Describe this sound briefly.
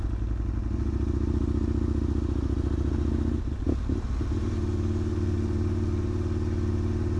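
Aprilia Caponord ETV1000's V-twin engine running at low road speed. Its note steps up and down several times as the throttle and gears change, with a couple of brief knocks along the way.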